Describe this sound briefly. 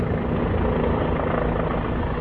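Steady low rumble of a car driving: road and engine noise heard from inside the cabin.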